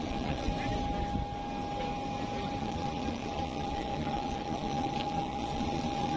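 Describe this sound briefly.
A parked business jet's turbine running with a steady high whine over a loud rushing noise, with crowd voices mixed in.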